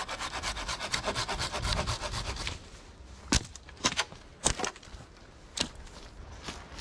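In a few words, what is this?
hand saw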